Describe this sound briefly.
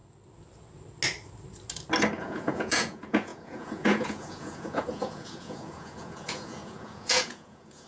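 Several sharp snips of Knipex 70 14 side cutters cutting through insulated copper wire.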